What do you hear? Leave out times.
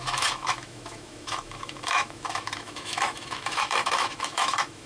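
Irregular clicks and crinkles of a thin plastic water bottle and plastic bottle caps being handled as the caps are pushed onto wooden skewer axles.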